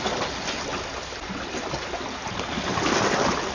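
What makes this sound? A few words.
sea waves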